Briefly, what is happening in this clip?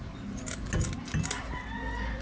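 A handful of sharp, irregular clinks and knocks.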